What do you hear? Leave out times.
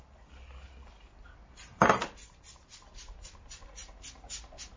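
Tyre levers knocking and clattering against the cast alloy rear wheel rim of a Yamaha TDM 850 as a motorcycle tyre is levered off and a new one fitted by hand.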